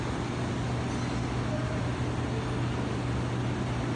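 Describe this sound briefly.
Steady hum and hiss inside a Kawasaki Heavy Industries C151 train standing at an underground platform with its doors open, its air-conditioning running.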